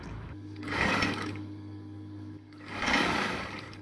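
Electric sewing machine running in two short bursts, about a second in and again about three seconds in, with a steady hum between.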